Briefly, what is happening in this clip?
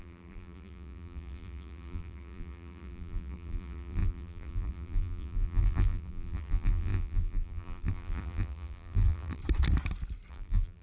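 Mountain bike rattling down a rough gravel road: wind buffets the camera microphone over the crunch of tyres on loose stones.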